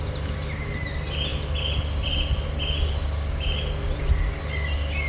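Outdoor background: a steady low rumble, and from about a second and a half in a bird repeating a short high call about twice a second for a couple of seconds.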